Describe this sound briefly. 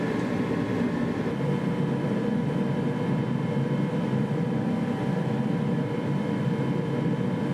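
Multi-burner gas forge running with a steady rushing noise and a few faint steady tones, heating a cutlass blade for hardening.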